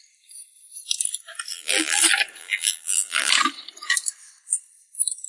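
Shells and sea urchins clinking and clattering as they are taken out of a bucket onto a boat deck, in several short rattles.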